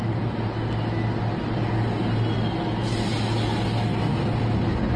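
Steady low hum of a subway car standing in a station, with a hiss that starts about three seconds in.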